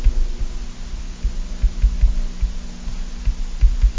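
Irregular low thuds from a stylus writing on a tablet, over a steady low electrical hum.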